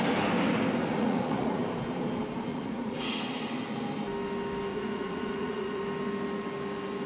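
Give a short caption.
Steady aircraft engine noise on a flight line, shifting from shot to shot.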